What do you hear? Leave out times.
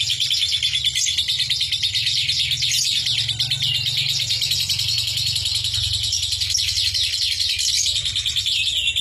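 Lovebird 'ngekek': one long, unbroken run of rapid, high chattering notes, with sharper chirps standing out above it now and then.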